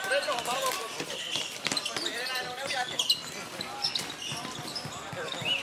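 Floorball play on a plastic court: players shouting to each other, with several sharp clacks of plastic sticks striking the ball and the floor.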